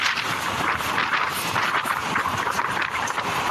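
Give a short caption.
Passenger train running along the line, heard from an open coach window: a steady rush of wind and the noise of the wheels on the rails, with faint clicks scattered through it.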